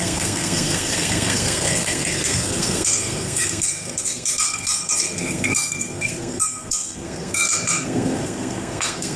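Beaten egg and shrimp sizzling steadily in a hot non-stick frying pan. From about three seconds in, a run of sharp ringing clinks and scrapes as a utensil works the last of the egg out of the bowl and into the pan, easing off near the end.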